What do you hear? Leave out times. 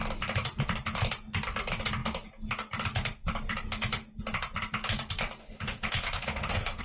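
Fast, continuous typing on a custom mechanical keyboard: a YMDK Wings Alice-layout board with Akko Jelly Black linear switches and Akko Neon keycaps. It makes a rapid, unbroken clatter of keystrokes.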